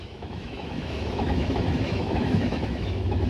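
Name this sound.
train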